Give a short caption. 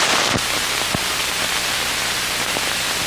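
Surface noise of an old film soundtrack.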